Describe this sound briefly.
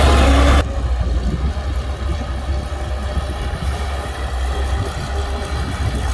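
Crawler bulldozer's diesel engine running steadily with a strong low rumble as it pushes soil.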